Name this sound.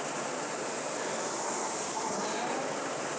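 rowing machine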